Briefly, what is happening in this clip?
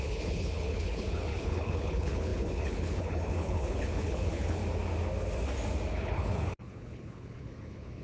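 Washington Metro subway train running in the station: loud rumble of the cars with a steady high wheel squeal and a whine that slowly rises in pitch.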